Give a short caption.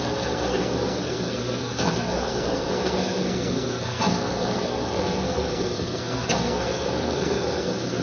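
Top-loading agitator washing machine running a cycle with a duvet inside: a steady motor hum over running, sloshing water, with light irregular clicks.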